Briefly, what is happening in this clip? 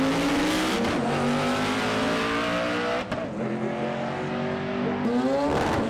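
Drag race cars revving hard and launching, their engine notes climbing and falling again and again across several clips, with some tire squeal.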